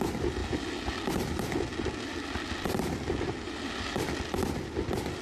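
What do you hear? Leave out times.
Large fireworks display.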